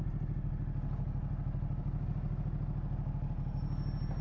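Ducati Multistrada motorcycle engine running at a steady, even pulse with no revving while the bike rolls slowly over a gravel riverbed.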